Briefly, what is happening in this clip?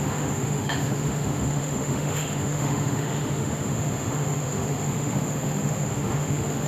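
A silicone spatula stirring a thick mix of crushed Oreo biscuits and milk in a ceramic bowl: soft scraping with a few light clicks against the bowl.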